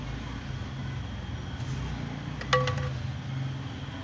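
A single metallic clink about two and a half seconds in, ringing briefly like a struck aluminium pot, over a steady low hum.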